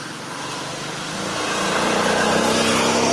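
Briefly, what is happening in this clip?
A motor vehicle driving past.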